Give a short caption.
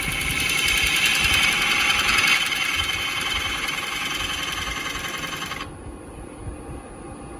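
Gouge cutting beads into a spinning ash spindle on a wood lathe.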